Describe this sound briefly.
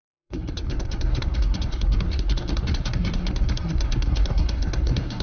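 Toy water gun squirting.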